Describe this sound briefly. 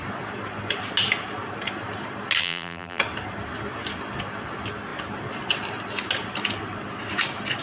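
Small plastic clicks and taps from handling a hard plastic cable-kit storage case, its hinged lid and the adapters seated in its slots. The clicks come irregularly.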